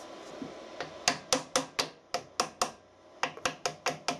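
A hammer taps a steel drift to drive a bearing down into a milling machine's head housing: about a dozen quick, ringing metal-on-metal taps at roughly four a second, starting about a second in, with a short pause near the middle.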